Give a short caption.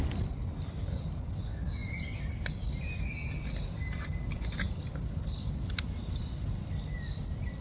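Forest ambience: birds calling, one repeating a short high note over and over, above a steady low rumble, with scattered faint clicks.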